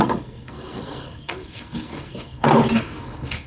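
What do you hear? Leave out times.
Ratchet wrench clicking in short runs on the bolts of a car's bonnet strut mount, mixed with clinks and knocks of metal tools and parts being handled.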